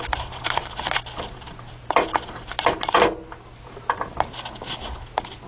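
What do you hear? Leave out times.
Hands refitting a capacitor into its mount among the blower motor's wiring: irregular scraping, rubbing and clicking of metal parts and wires, over a steady low hum.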